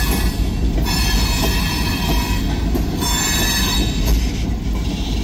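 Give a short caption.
Loaded freight train's covered hopper cars rolling past close by: a steady heavy rumble of steel wheels on rail.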